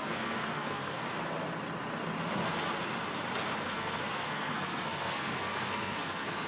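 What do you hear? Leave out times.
Engine running steadily, most likely the engine of the crane that lifts the concrete blocks. It runs under a wide, even hiss of outdoor site noise.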